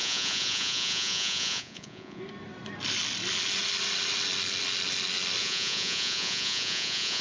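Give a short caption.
Air ratchet running down sway bar bushing bracket bolts: a hissing whir at a steady motor pitch.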